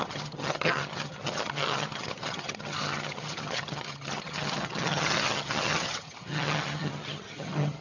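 Thick plastic bag crinkling and rustling as it is twisted shut and tied off with a band, with a few low thumps near the end.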